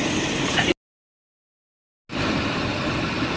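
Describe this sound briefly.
Chopped red onions frying in a wok, a steady sizzling noise with light scrapes of a wooden spatula stirring them.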